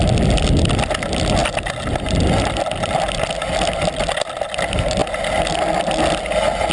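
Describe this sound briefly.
Mountain bike running fast down a rough dirt singletrack: loud wind buffeting on the point-of-view camera's microphone, mixed with tyre noise and frequent knocks from the bumpy trail.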